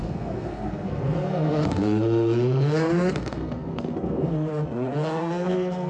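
Rally car engine revving hard as the car accelerates through a roundabout and past. The revs climb, drop sharply about three seconds in, then climb again, with a few sharp pops along the way.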